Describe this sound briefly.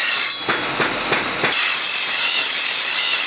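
Steel cleaver blade ground against a spinning motor-driven grinding wheel: a loud, steady, high grinding hiss.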